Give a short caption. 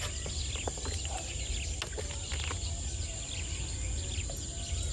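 Wet-field ambience of birds and insects calling: a steady high insect whine with many short chirps over a low rumble. A few sharp clicks come from camping cookware and a plastic water bottle being handled.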